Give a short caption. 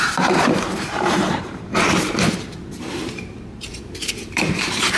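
Cardboard phone box being handled and closed by hand: the inner tray and lid sliding, scraping and tapping together in irregular bursts.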